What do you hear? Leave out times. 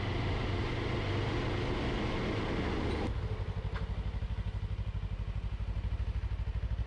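Engine of the vehicle carrying the camera, running at low road speed with a steady, pulsing low throb.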